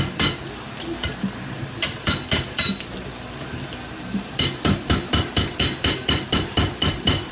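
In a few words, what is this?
hammer on anvil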